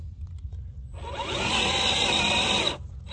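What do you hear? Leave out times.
Redcat Gen8 RC crawler's electric motor and gearbox whining in three short bursts of throttle as the truck creeps up a rock, with quieter gaps between.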